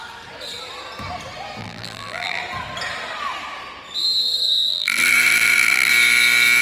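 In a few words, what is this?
scoreboard horn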